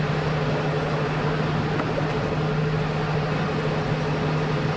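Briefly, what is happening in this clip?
Electric train running along the rails, a steady rolling noise with a constant hum.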